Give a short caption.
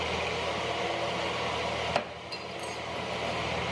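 Personal blender motor running steadily as it blends a green smoothie.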